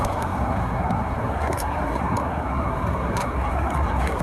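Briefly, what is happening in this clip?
Water sloshing and gurgling around a landing net lowered into shallow river water to release a batch of roach and dace, with scattered small splashes and drips.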